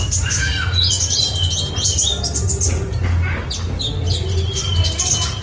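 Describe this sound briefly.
Caged Kalimantan konin songbirds chirping and whistling, a run of short high calls one after another, over a steady low hum.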